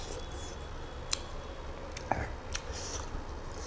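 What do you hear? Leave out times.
Close-miked chewing and mouth sounds of a man eating rice and chicken curry by hand, with many short scattered clicks and smacks over a steady low hum.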